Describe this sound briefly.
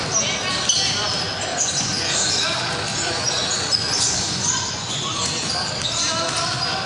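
Several basketballs bouncing on a wooden sports-hall floor, mixed with the steady chatter and calls of many players, in a large sports hall.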